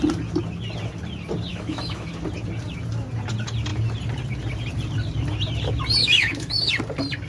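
Young kampung chickens in a coop peeping in short high calls, with a louder flurry of peeps about five and a half to six and a half seconds in, over a steady low hum.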